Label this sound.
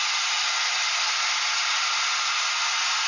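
hiss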